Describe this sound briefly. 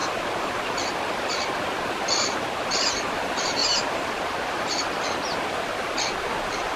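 Steady rush of a waterfall, with clusters of short, high bird calls over it.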